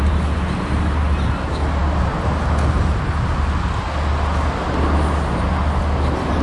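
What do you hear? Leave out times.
Steady city road traffic: a constant low rumble and hiss of cars passing on a wide avenue.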